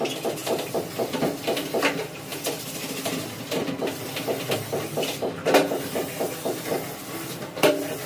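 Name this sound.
scrubbing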